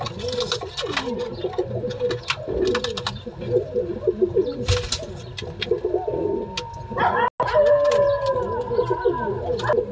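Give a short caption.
Domestic pigeons cooing, many calls overlapping steadily.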